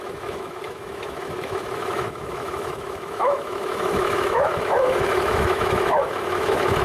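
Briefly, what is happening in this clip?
Tractor engine idling steadily.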